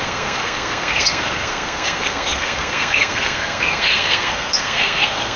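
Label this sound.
lovebird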